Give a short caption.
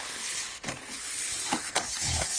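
Cardboard monitor box being opened and its styrofoam packing pulled out: a series of separate rustling, scraping and crinkling handling noises.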